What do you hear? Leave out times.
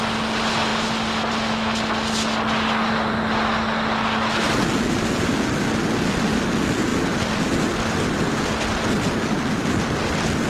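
Electric motor and pusher propeller of a SkyHunter FPV plane droning at one steady pitch, with wind rushing over the onboard camera.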